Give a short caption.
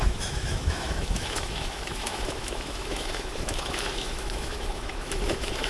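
Wind buffeting the microphone while a Lauf Anywhere gravel bike is ridden hard along dirt single track, with tyre and trail noise underneath.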